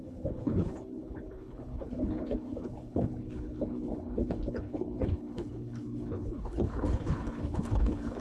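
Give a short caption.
Water lapping and splashing against the hull of a small boat, with scattered small knocks and a steady hum of several held tones underneath.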